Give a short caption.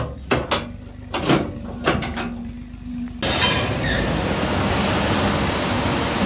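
Sheet-steel trolley tailgate knocking and clanking over a low engine hum.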